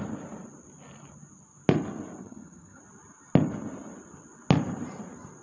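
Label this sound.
fireworks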